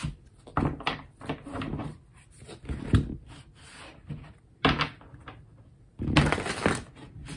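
Tarot cards being shuffled and moved about on a tabletop by hand: irregular rustling, sliding and light taps, with a sharper tap about four and a half seconds in and a louder rush of shuffling a little later.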